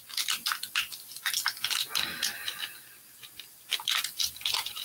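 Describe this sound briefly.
Foil wrapper of a hockey card pack being torn open and crinkled in the hands: a run of sharp crackles and rustles in two spells.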